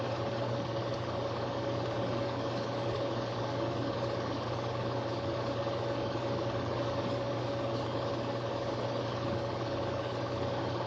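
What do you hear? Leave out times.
A small machine running steadily: a constant whirring clatter with a steady hum that does not change.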